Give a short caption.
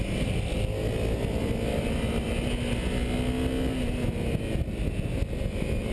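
Honda CRF250M's single-cylinder four-stroke engine being ridden hard on track, its pitch climbing again and again as it accelerates and dropping back for the corners. Heavy wind rush on the camera microphone runs underneath.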